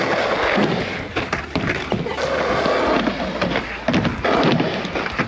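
Skateboard wheels rolling on the ground and up a wooden ramp, with a run of sharp clacks and thuds as the rider bails off and the board slaps down on the ramp deck.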